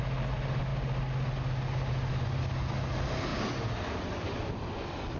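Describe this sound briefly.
Passing trains on an electrified main line. A Class 350 electric multiple unit rumbles as it approaches.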